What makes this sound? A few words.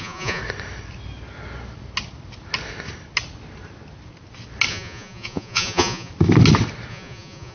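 clicks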